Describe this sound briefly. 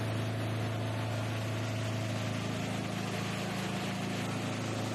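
Multi-purpose chopper-shredder machine running steadily.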